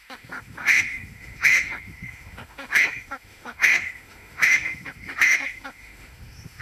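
A duck quacking repeatedly: short single quacks, about one every second, over a faint low rumble.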